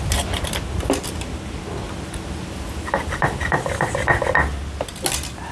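Small metal utensil clinking and scraping against a mortar while mixing sambal, with a quick run of about eight ringing taps midway and a brief rasp near the end.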